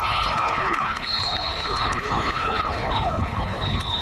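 Sideline crowd of youth football spectators shouting and yelling at once, with several long held yells, urging on a ball carrier breaking away on a run.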